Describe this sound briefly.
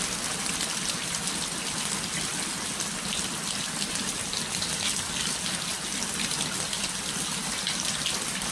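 Rainwater falling from the eaves onto concrete ground: a steady, dense patter of many small drop impacts.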